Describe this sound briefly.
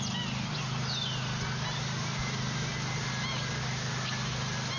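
Greater flamingo flock keeping up a low, steady, goose-like gabbling.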